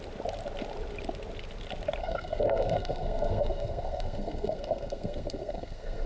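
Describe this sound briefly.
Underwater sound heard through a GoPro's waterproof housing: muffled water noise and low rumble with many faint scattered clicks, and a few louder thumps and whooshes of water moving against the camera.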